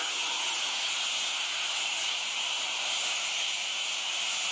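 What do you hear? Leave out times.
Self-service car-wash pressure washer spraying water onto a walk-behind tiller: a loud, steady hiss.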